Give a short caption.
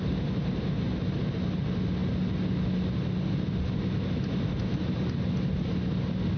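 Cabin noise inside an Embraer E190 regional jet as it taxis: its two GE CF34 turbofans run at taxi power with a steady drone and a faint high whine over a continuous rumble.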